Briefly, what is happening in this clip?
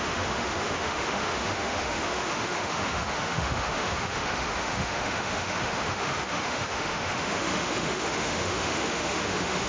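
Heavy rain falling in a steady downpour, a dense even noise that doesn't let up.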